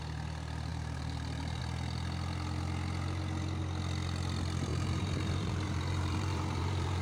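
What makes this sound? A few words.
tractor engine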